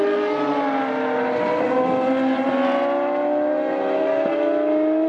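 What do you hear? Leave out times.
Single-seater racing car engines at high revs on track, their pitch climbing steadily as they accelerate.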